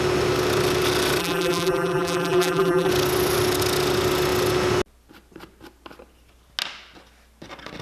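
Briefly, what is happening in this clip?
Hammer driving iron nails into a stacked leather boot heel.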